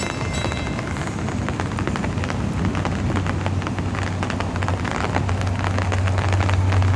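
Raindrops ticking on an umbrella, many small irregular taps. Under them, the low steady rumble of an approaching NJ Transit GP40PH-2B diesel locomotive grows louder from about five seconds in.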